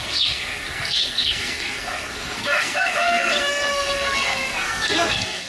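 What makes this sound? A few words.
rooster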